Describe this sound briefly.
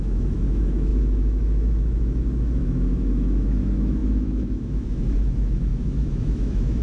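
A car driving along a flooded road, heard from inside the cabin: a steady low rumble of engine and tyres on the wet road, with the engine note drifting up and down.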